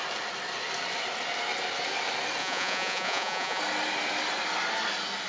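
A long train of OO-gauge model railway wagons rolling along sectional track: a steady rattle and rumble of small wheels over the rails and rail joints.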